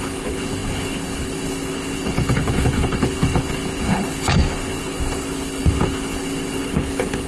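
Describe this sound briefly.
Computer keyboard typing.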